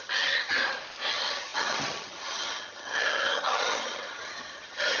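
A woman sobbing in ragged, gasping breaths, about four heaving breaths across the few seconds.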